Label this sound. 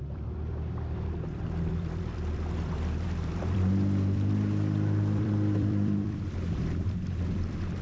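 jet ski engine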